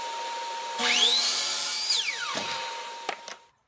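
A Hitachi miter saw's motor starts about a second in, its whine rising quickly to full speed as it cuts a piece of wood. A second later it is switched off and winds down in a falling whine. A steady machine hum runs underneath and stops shortly before the end.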